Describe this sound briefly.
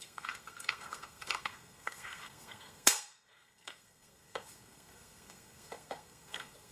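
Scattered clicks and knocks of a hard plastic shot-timer case being handled and fitted back together.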